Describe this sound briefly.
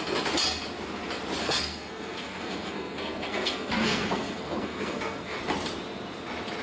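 HB-E300 series hybrid train running along the line: a steady rumble of the train in motion, broken by irregular clatters of the wheels over rail joints.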